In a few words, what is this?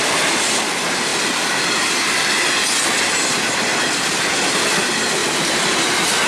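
freight train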